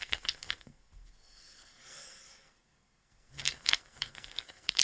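Rune stones clicking against each other in a cloth pouch as a hand rummages for one, with the fabric rustling. The clicks come in two flurries, one at the start and another from about three seconds in.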